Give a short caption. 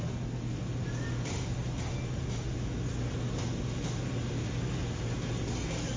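Steady low hum of shop machinery running, with a few light clicks and clinks over it.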